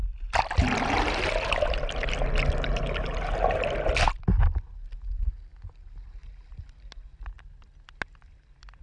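Seawater rushing, splashing and gurgling over a camera dipped into the sea beside the boat. It is loud for about four seconds, then drops to a quiet low rumble with scattered small clicks.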